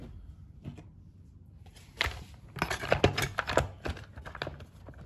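Spark plug boot clicking onto the plug of a Husqvarna 51 chainsaw, then a quick run of hard plastic clicks and knocks from about halfway through as the orange top cover is fitted back over the engine.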